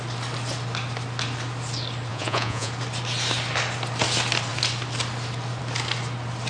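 Sheets of paper rustling and crinkling several times as they are handled and turned over, over a steady low hum.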